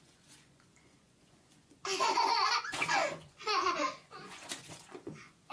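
A toddler laughing in several short bursts starting about one and a half seconds in, then a louder, high-pitched laugh right at the end.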